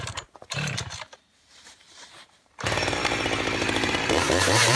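Chainsaw engine that cuts in suddenly about three seconds in and runs steadily, then is revved up and down several times near the end. A few short sounds and a near-quiet gap come before it.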